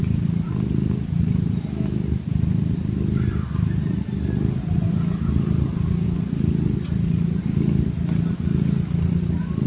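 A tabby mother cat purring as she nurses her kittens: a low, steady rumble that swells and eases in even pulses.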